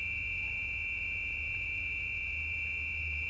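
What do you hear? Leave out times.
A tree frog call: one long, unbroken, high-pitched trill held steady at the same pitch, over a low rumble.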